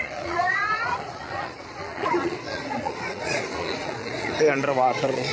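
Several people talking at once, children's voices among them: loose chatter of a group of onlookers.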